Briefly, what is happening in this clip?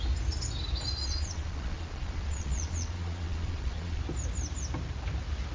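Small birds chirping repeatedly in quick runs of two or three short descending notes, over a steady low outdoor rumble. A few faint clicks sound through it.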